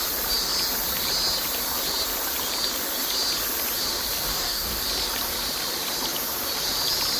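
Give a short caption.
Small forest waterfall splashing steadily into a pool. Insects call above it in rapid, evenly repeated pulses that swell and fade in spells.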